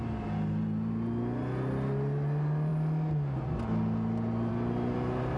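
Ferrari engine pulling under acceleration, heard from inside the cabin. Its pitch climbs steadily, drops at an upshift about three seconds in, then climbs again.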